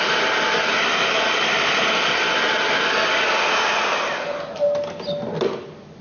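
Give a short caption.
Hand-held hair dryer blowing steadily.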